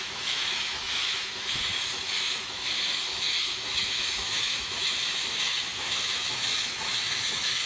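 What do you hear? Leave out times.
LNER A4 Pacific 4464 Bittern, a three-cylinder steam locomotive, pulling away under steam.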